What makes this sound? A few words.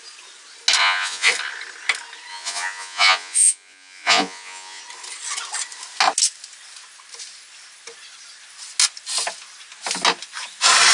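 metal tools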